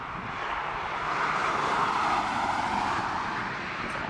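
Boeing 767-300ER's GE CF6 turbofan engines at low thrust as the airliner rolls past on the ground: a steady jet rush that swells to its loudest about two seconds in, then eases off.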